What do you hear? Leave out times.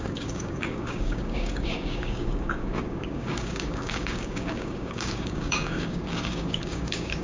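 Close-miked eating sounds of a person chewing rice with peeled soy-marinated and spicy marinated shrimp.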